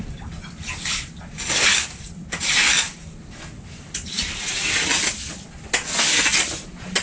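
Ice skimmer scooping and scraping in an ice fishing hole, a series of rough scrapes at irregular intervals.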